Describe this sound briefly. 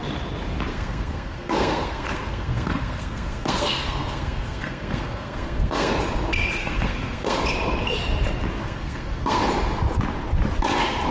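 Tennis rally on a hard court.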